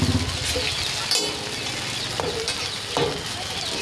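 Dal tikkis sizzling steadily in shallow oil on a large flat tawa griddle, with a metal spatula clacking against the griddle five times.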